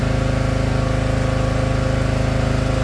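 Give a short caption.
Small gas engine of a Split-fire 2265 hydraulic log splitter running steadily.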